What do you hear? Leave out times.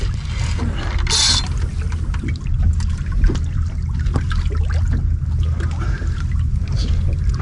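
Water lapping and trickling against the hull of a small boat at sea, over a steady low rumble.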